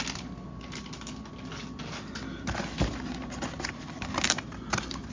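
Packaging being handled: a plastic mailer crinkling and a cardboard mailer sliding and tapping, in scattered rustles and light knocks, busiest about four seconds in.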